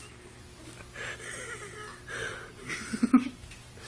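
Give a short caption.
A child's short breathy huffs.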